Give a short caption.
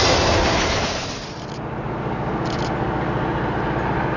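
Distant CN freight train led by three EMD SD75I diesel locomotives, with a steady low rumble as it approaches.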